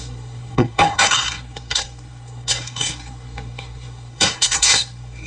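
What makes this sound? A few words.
dishes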